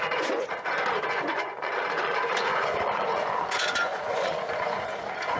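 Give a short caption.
Hand-cranked cast-iron rubber sheeting roller mill running: its gears and grooved rollers turn steadily as a sheet of rubber is pressed through.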